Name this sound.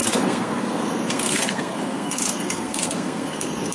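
socket wrench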